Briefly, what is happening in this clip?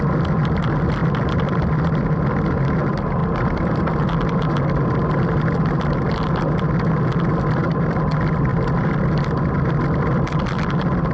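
Steady wind rush and tyre-on-road noise picked up by a camera mounted on a racing bicycle moving at about 17 mph, with a constant low hum.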